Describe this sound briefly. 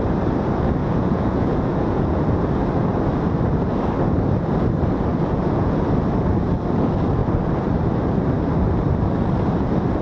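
Paramotor engine and propeller running steadily in flight, with wind buffeting the microphone. A loud, even noise that holds without change in pitch or level.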